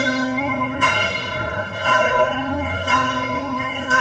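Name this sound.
church bell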